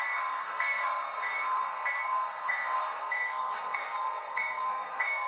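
Sound-equipped HO-scale SW1000 diesel switcher model with its locomotive bell ringing steadily, about one and a half strokes a second, over a steady running noise.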